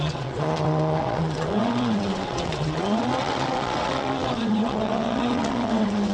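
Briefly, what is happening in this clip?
Ford Escort RS 2000's Cosworth BDA twin-cam four-cylinder rally engine heard from inside the car, revving up through the gears and falling back again and again as the driver lifts and brakes for corners. Gravel and road noise run underneath.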